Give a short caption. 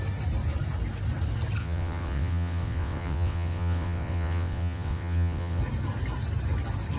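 Steady low rumble with a faint wash of running water from the otter pool.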